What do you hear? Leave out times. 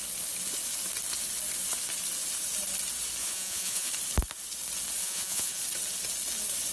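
Slices of pork belly sizzling steadily on a grill plate over charcoal, a constant hiss with scattered light clicks.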